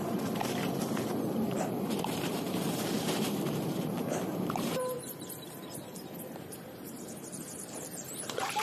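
Outdoor ambience with light rustles and scattered clicks, as from a plastic bag being handled. About four and a half seconds in it cuts to a quieter background with a faint steady hum, and the clicks and rustles pick up again near the end.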